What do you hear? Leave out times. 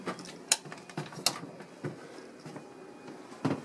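Irregular knocks and clatter of someone walking through an old electric train's interior, handling doors and fittings, over a faint steady hum.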